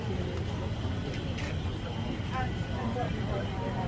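Outdoor market ambience: scattered voices of people talking at a distance over a steady low rumble.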